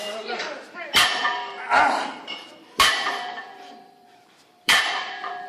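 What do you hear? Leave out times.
A barbell loaded with 405 lb of iron plates set down on the gym floor at every rep of snatch-grip deadlifts.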